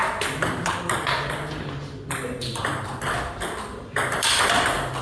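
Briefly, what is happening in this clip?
Table tennis rally: the celluloid ball clicking off rubber-faced bats and bouncing on the table in quick sharp ticks.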